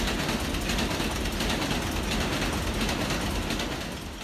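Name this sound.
subway train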